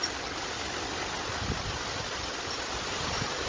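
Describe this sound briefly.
Heavy thunderstorm rain falling, a steady dense hiss.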